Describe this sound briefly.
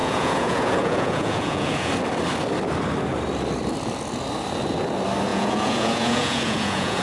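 Several classic cars' engines revving as they pull away one after another, each rising in pitch as it accelerates.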